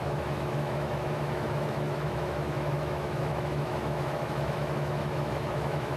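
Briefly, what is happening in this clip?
Packard 99319 1/5 hp single-speed electric motor spinning a 20-inch four-blade LAU propeller at its 1050 rpm: a steady motor hum under an even rush of air from the blades.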